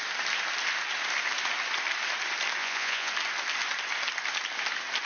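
A large theatre audience clapping steadily, a dense patter of many hands applauding a stand-up comedian's punchline.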